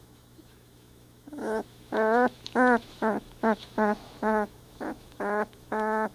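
Twelve-day-old puppy whining: a run of about eleven short, high cries starting about a second in, some rising and falling in pitch.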